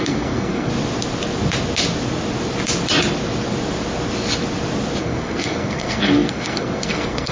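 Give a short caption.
Handling noise of a metal pen-size flashlight being turned over, unscrewed and handled.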